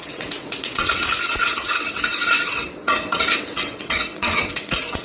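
Metal utensil scraping and clinking against a stainless steel kadai, an irregular run of strokes, while cumin seeds and a cinnamon stick are stirred in hot oil at the start of a tempering.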